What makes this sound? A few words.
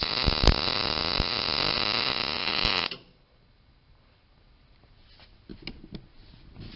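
welder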